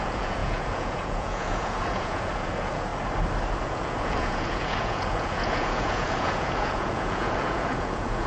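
A small passenger ferry's engine running steadily as it motors past, mixed with water noise and wind buffeting the microphone.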